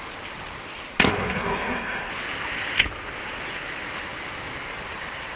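Aerial firework shells bursting: a loud boom with a rumbling tail about a second in, a shorter bang about two seconds later, and another at the very end.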